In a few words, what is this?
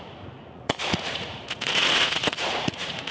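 firework cake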